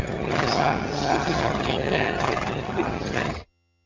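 Indistinct chatter of a small group gathered around a thoroughbred racehorse, with sounds from the horse mixed in. It cuts off abruptly to silence about three and a half seconds in.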